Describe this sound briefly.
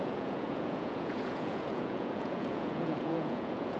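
Steady rush of moving river water, an even hiss with no breaks.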